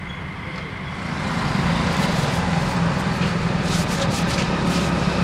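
A motor vehicle's engine running, growing louder about one and a half seconds in and then holding steady as a low hum, with a few light clicks over it.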